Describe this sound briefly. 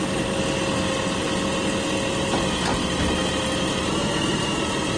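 Garbage truck's diesel engine growing louder as it pulls up.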